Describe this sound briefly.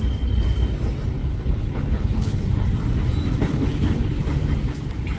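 KAI diesel-electric locomotive running as it approaches and passes, with engine and wheel noise on the rails.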